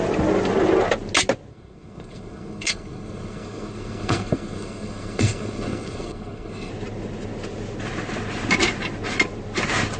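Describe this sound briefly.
A handgun fired from inside a car's cabin.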